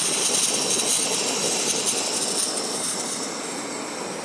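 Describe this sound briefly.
A train passing at a distance.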